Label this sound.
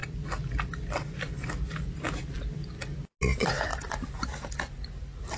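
chewing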